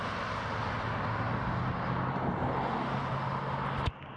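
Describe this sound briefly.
Street traffic heard from a moving bicycle: cars and pickup trucks running and passing close by, their engine notes rising and falling over a steady rush of road noise.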